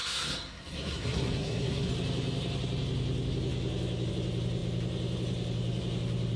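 Turbocharged Chevy single-cab truck's engine starting: after a brief noisy second it fires and settles into a loud, steady idle.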